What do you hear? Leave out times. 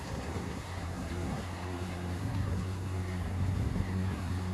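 Large Caterpillar hydraulic excavator's diesel engine running steadily under load with a deep, even hum while it digs and loads a dump truck. Scattered knocks of bucket, rock and steel come through.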